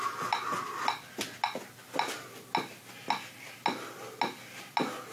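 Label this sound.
metronome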